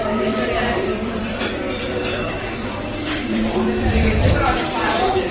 Svencele, Lithuania, inside the cafe
Svencele kite flying center. The map still show an empty place, when in reality there's a cafe with a lot of kite flying maniacs